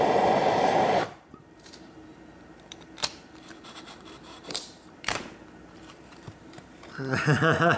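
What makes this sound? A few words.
gas torch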